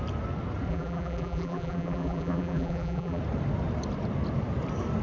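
Steady rush of river water and wind over the microphone, with a faint distant siren slowly wailing up and down in pitch. A few light water splashes from the barbel held in the current come later on.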